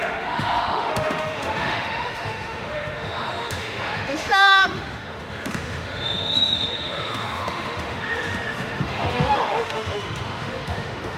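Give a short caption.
Youth basketball game in a gym: a basketball bouncing on the court and players' shoes on the floor, under spectators' voices and shouts that echo in the hall.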